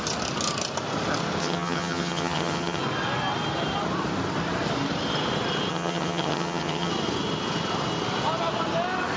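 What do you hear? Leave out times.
A large group of small motorcycles and cars running together at low speed, a dense steady engine and road noise, with many voices shouting over it.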